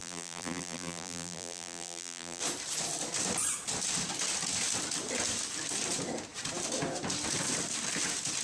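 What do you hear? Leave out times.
Newspaper rustling and crinkling under beagle puppies scrambling and wrestling on it in a plastic kiddie pool.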